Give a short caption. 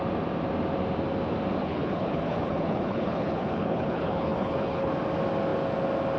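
The four nine-cylinder Wright R-1820 Cyclone radial engines of a B-17 Flying Fortress running as the bomber taxis.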